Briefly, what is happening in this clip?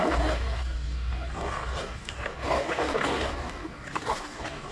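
Kayak paddle strokes: water splashing and dripping off the blades in a few short spells of strokes, with quieter gliding between them.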